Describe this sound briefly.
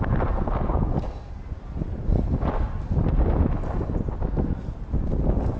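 Strong wind buffeting the microphone of a 360 camera on a selfie stick.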